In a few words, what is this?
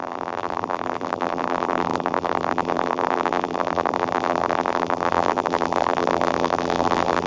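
traffic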